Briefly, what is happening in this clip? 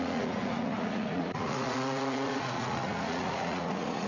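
Banger-racing cars' engines revving, the pitch rising and falling, over tyre and dirt-track noise.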